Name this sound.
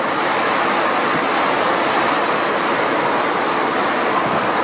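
ambient noise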